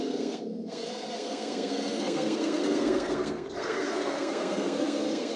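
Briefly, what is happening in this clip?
Radio-controlled Walker Bulldog model tank driving across a lawn, its motors and gearboxes whining steadily, the pitch rising and falling again and again as it speeds up, slows and turns.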